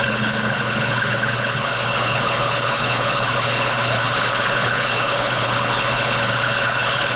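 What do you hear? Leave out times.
Metal lathe running steadily, its motor and gear drive giving a constant whine and hum, while a radius form tool cuts a contour on the edge of the spinning metal part. A low hum swells briefly several times.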